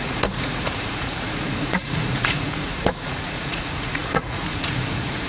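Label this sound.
wood knock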